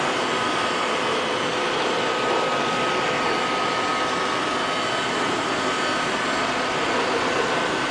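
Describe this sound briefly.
Liectroux LL-305 robot vacuum cleaner running: the steady whir of its suction fan and motors, with a thin high whine over it.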